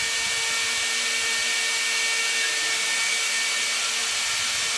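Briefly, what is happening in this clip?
CNC router spindle running with a steady high whine while a ball-nose bit takes a finishing pass through a mahogany pattern.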